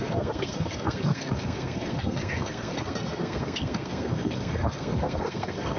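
Passenger train coaches running along the track at speed, heard from an open door of the moving train: a steady rumble of wheels on rails, with many short clanks and rattles throughout.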